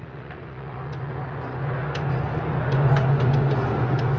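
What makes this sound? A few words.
engine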